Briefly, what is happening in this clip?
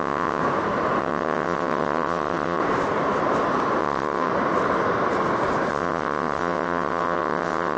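Steady roar of ocean surf mixed with wind on a beach, even in level with no breaks.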